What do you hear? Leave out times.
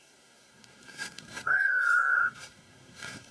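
A man whistling.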